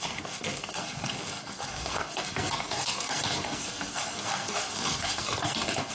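A utensil stirring a cornmeal and soya milk batter in a bowl, with quick irregular clicks and scrapes against the bowl.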